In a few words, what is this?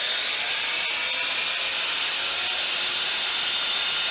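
miter saw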